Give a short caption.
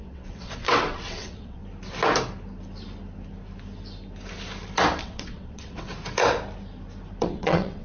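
Chef's knife cutting down through peeled watermelon and knocking on a wooden cutting board.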